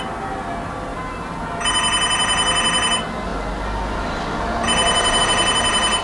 Telephone booth, Reading, UK - The sound of a telephone booth bell
Telephone booths have a sort of relic-like quality about them now that we all have mobile phones, and I found myself wondering how long it's been since this booth was either used to place or receive a call. You can hear the sounds of traffic on the road, the reflections from the bell-ringing practice further down the hill, and the mournful bleat of the unanswered phone as it rings away on its rocker.
18 May